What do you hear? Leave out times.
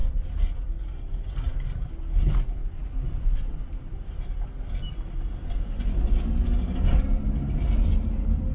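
Interior of a Mercedes T1N Sprinter van driving over a rough dirt road: a steady low engine and road rumble with frequent short rattles and knocks from the van's body and loose gear.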